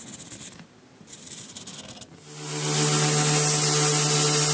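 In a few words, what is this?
belt grinder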